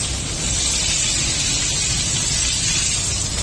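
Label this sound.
water hose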